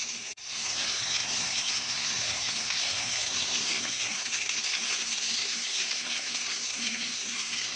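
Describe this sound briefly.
Ghee and fat sizzling in an oven roasting tray under stuffed pigeons as they brown, a steady hiss over a low hum.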